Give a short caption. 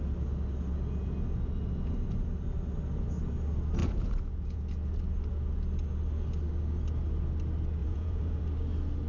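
A car driving on an open road, heard from inside the cabin: a steady low engine and road rumble.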